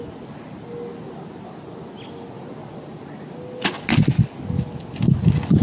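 A shot from a primitive bow about three and a half seconds in: a sharp snap of the released string and arrow, followed by low thuds, with more low thuds a second or so later.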